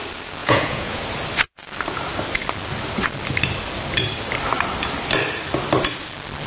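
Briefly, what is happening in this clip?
Hand tubing cutter being turned and tightened around copper tubing.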